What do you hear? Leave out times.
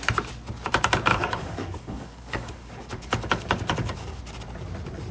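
Screwdriver tip wrapped in a paper towel scrubbing and tapping inside the plastic seat of an Epson 8550 printer's PE sensor: quick runs of small clicks and scrapes, like light typing.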